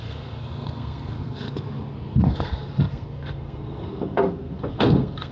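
Several loud thumps and knocks of someone climbing down out of a truck cab onto the ground: two about two to two and a half seconds in, then two more about a second and a half later. A steady low hum runs underneath.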